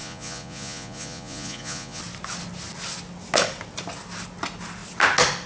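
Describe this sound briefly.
Rolling pin rolling out flour-dusted noodle dough on a wooden board: a soft rubbing with many light clicks, and a few sharp knocks on the board.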